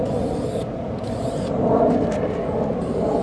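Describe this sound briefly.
Aerosol can of primer spraying in repeated bursts of hiss, with short breaks between sweeps, over a steady low rumble.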